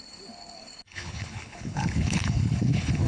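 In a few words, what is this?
water splashing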